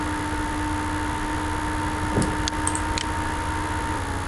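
A few faint computer mouse clicks, clustered around the middle, over steady recording hiss and a faint electrical hum.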